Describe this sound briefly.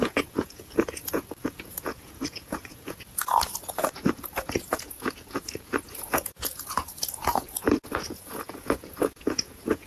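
Close-miked eating: a person biting and chewing, a dense run of sharp crunchy clicks and crackles with short pauses between mouthfuls.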